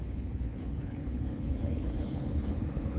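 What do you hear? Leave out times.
Traffic on a seaside road.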